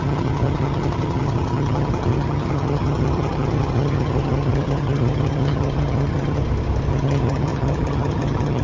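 Kenworth T680 semi-truck's diesel engine idling, a steady low rumble heard from inside the cab.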